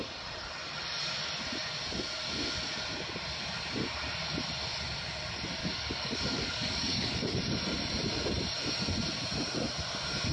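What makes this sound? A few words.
jet engine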